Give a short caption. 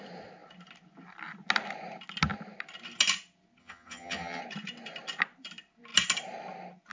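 Hands handling and twisting thin insulated wire: irregular small clicks and soft rustles.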